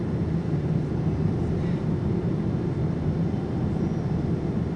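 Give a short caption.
Steady in-cabin noise of a Boeing 787-9 on descent.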